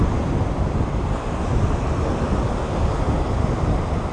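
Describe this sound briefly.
Wind buffeting the microphone over the steady wash of surf breaking below.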